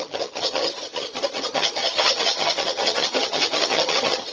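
A lidded box packed with bottle caps and a little water being shaken hard, the caps rattling inside in a fast, even rhythm that grows louder about two seconds in.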